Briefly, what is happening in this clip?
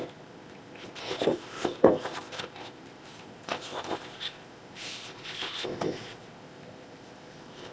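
Large 12x12 double-sided scrapbook paper sheets rustling and sliding as they are turned over and laid down, in short scattered swishes and crackles.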